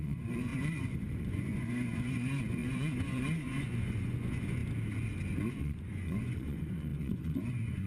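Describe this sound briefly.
Two-stroke Kawasaki KX motocross bike's engine revving up and falling back over and over as it is ridden hard around a dirt track, heard on board from the rider's helmet.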